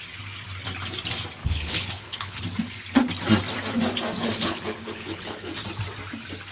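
Water running from a bathtub tap in a thin stream and splashing into the tub, with irregular splashes and knocks as a cat clambers on the tap.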